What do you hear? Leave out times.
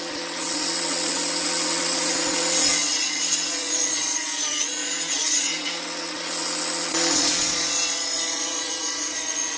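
Table saw cutting thick wooden blocks: a steady motor hum under the blade's harsh cutting noise, which drops away briefly a few times between passes.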